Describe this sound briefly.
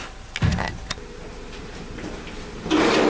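Footsteps and sharp knocks in a small, echoing basement corridor.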